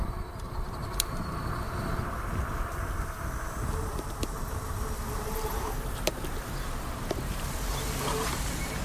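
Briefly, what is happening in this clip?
Riding noise from an e-bike rolling through a parking lot: a steady low rumble of wind and road over the handlebar-mounted microphone, with cars running nearby and a few sharp ticks.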